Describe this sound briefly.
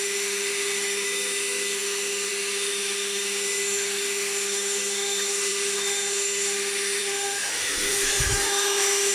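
Gtech cordless handheld vacuum cleaner running with a steady high-pitched motor whine as its nozzle sucks lint and thread ends out of the inside of an overlocker.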